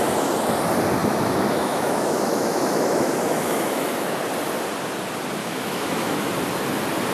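Ocean surf washing on the shore: a steady rushing noise that eases a little past the middle and then builds again.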